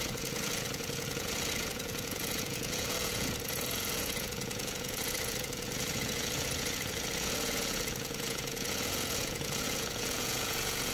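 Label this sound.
quilting machine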